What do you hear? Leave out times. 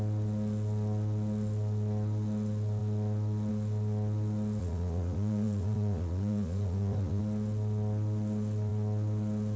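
Turboprop airliner's propellers and engines at climb power, heard inside the cabin: a loud, steady low drone with a stack of overtones and a slow, regular throb.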